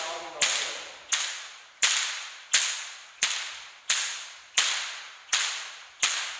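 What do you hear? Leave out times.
A Goaßl.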